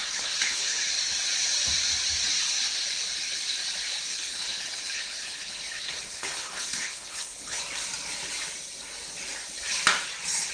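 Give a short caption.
Shredded vegetables sizzling in hot oil in a wok while being stir-fried, with a metal ladle knocking and scraping against the wok in irregular strokes.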